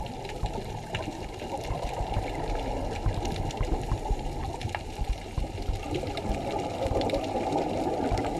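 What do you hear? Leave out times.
Underwater water noise picked up by an action camera in its waterproof housing.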